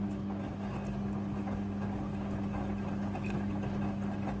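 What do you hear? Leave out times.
Midea front-loading washing machine filling with water for the first rinse while the drum turns the wet clothes: a steady hum over a churning, sloshing noise.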